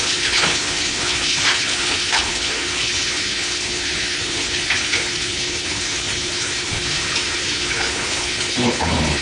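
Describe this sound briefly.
Steak and onions frying in a pan on the stove: a steady sizzle, with a few light clicks and scrapes of a utensil against the pan.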